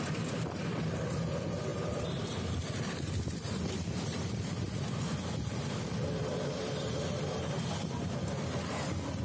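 Steady engine drone and road rumble of a small passenger vehicle, heard from inside the open-sided cabin while riding. A humming tone in the engine sound rises and falls.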